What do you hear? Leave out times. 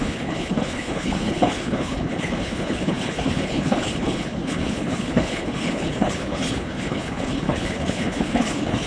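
A long rake of Cemex bogie hopper wagons on a stone train rolling past, the wheels giving a steady clatter over the rails at the junction.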